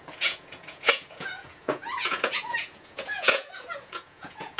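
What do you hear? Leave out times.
Scattered clicks and knocks as a cordless drill-driver and a wooden drawer front are handled and lined up, with a few short squeaks.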